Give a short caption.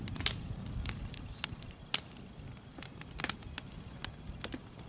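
Freshly lit wood fire of split kindling and small logs crackling, with sharp irregular pops.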